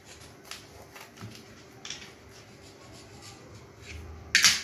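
A knife sawing through a crisp deep-fried bread pakora on a plate: a series of faint crunching strokes, then one much louder crunch near the end.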